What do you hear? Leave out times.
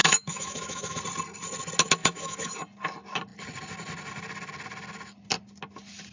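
Abrasive rubbing and scraping on the rusty steel of an old adjustable wrench during rust removal, broken by sharp metallic clicks and knocks as parts are handled.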